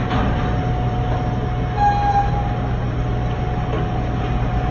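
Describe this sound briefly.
Forklift engine running as a forklift works around the ship's stern ramp and drives past close by, over a steady low machinery hum.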